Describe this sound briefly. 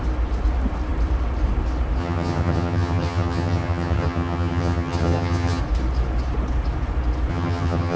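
A steady low rumble and hum, like noise on an open broadcast line.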